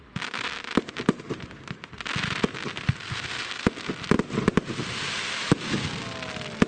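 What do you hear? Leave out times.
Fireworks display going off.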